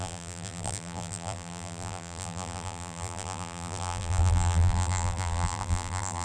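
Horse hooves clip-clopping in an irregular patter of sharp clacks, with a low rumble coming in about four seconds in.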